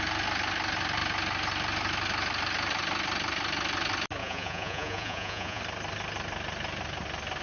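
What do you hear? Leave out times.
Mahindra diesel tractor engines running at idle with a steady low rumble.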